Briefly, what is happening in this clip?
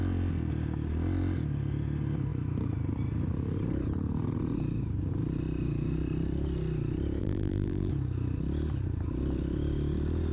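Off-road dirt bike engine running hard during a hare scramble ride, its pitch rising and falling with the throttle.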